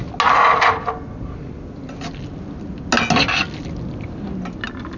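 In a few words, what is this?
frying pan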